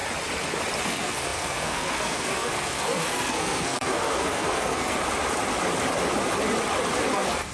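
A rushing jungle stream: water running steadily over rocks in a dense hiss. It cuts off suddenly near the end to a quieter background.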